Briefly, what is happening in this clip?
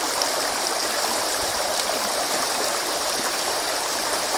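Shallow stream running over rocks and pebbles close by, a steady rush of water with fine splashing and gurgling.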